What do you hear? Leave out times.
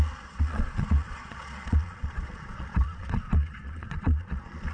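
An ATV engine running steadily while the quad sits nose-down in deep mud.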